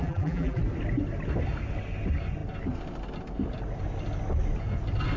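Steady low rumble of moving water with scattered small pops and gurgles, the running pumps and bubbling of a saltwater reef aquarium.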